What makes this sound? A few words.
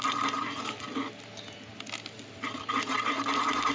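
stirring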